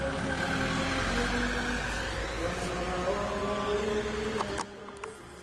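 A motor vehicle passing close by, a low rumble and rushing noise that swells and then fades, cut off abruptly about four and a half seconds in; a few sharp clicks follow near the end.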